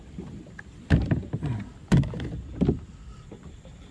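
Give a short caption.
Water splashing and knocking against a kayak in fast-flowing river rapids: irregular sharp splashes and knocks over a steady rush of water.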